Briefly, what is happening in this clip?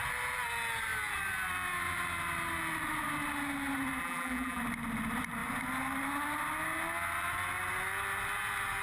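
Yamaha R6's inline-four engine running at high revs, its pitch climbing and dropping several times as the rider accelerates and backs off, under loud wind rush on the microphone.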